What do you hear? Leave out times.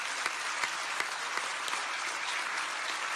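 Theatre audience applauding a concert band.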